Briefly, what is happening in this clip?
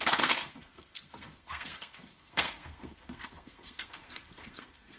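Five-week-old Tamaskan puppies playing on a wooden floor: claws clicking and scrabbling on the boards in quick, irregular ticks.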